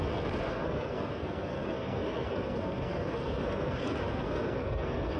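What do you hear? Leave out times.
Motorcycle running steadily at riding speed, its engine and road noise mixed with wind buffeting the microphone.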